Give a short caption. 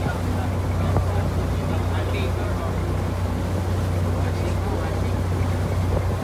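Small wooden motor boat's engine running with a steady low drone as it travels, with water and wind noise on the microphone.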